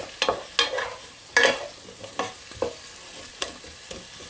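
A wooden spoon stirring diced potatoes, onion and garlic frying in butter and oil in a metal saucepan. Irregular scrapes and knocks of the spoon against the pan sit over a steady sizzle, and the strokes come more often in the first two seconds.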